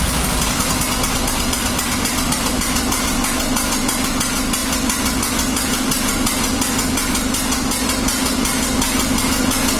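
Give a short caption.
Homemade steam motorcycle's steam engine running with a hiss, driving two electric generators.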